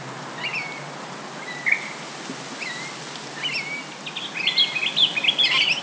Rainbow Lorikeets, North Fremantle WA, Australia - Rainbow Lorikeets and Other Birds - typical suburban soundscape for the area.
Captured this on lunch break. These sounds are very familiar to locals.
The local population of rainbow lorikeets came from a local university that had a selection in captivity, but they escaped. That small nucleus of birds bred and bred and now they are very common, and a huge pest to orchards and farms. They are, however, objectively stunning.
This tree had several species of birds in it, but I couldn't keep my eyes off a pair of rainbow lorikeets, sitting atop the tree.
Recorded with a Zoom h2n, with a zoom wind jammer fitted. I stuck it on a selfie stick and held it up to get closer to the birds. ATH-MX40 headphones. XY Mode (I'm experimenting with XY mode, rather than MS at the moment)